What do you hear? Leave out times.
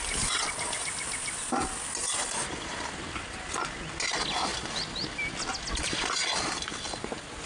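A long metal spoon scraping and knocking against a kadhai and a steel bowl in irregular strokes as fried potato and taro pieces are scooped out.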